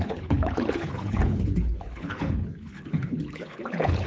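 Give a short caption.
Wind buffeting the microphone in uneven gusts, with water lapping against a small aluminium boat's hull.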